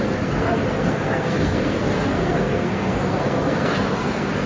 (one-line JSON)
{"title": "Galerie Platyz - galerie platyz, inner yard, afternoon", "date": "2011-06-21 16:00:00", "description": "a month later", "latitude": "50.08", "longitude": "14.42", "altitude": "206", "timezone": "Europe/Prague"}